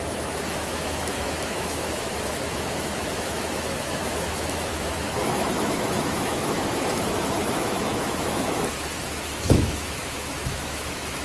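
Heavy rain pouring down on pavement, a steady hiss that starts just under half a second in and drops a little about eight and a half seconds in. A short, low thump comes about nine and a half seconds in.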